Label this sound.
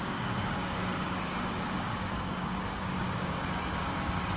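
track machine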